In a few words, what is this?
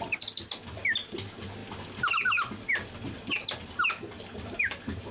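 birds, water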